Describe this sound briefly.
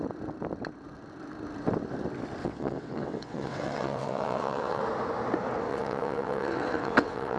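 Bicycle ride noise picked up by a camera mounted on the bike: a rough rumble from the tyres on the asphalt with frequent sharp knocks and rattles as it rides over bumps.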